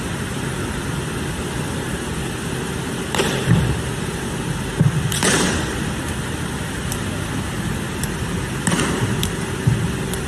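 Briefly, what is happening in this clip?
Sharp smacks and dull thuds of a changquan wushu routine: hand slaps, stamps and landings on the carpeted floor. They come in about five clusters over a steady background hum.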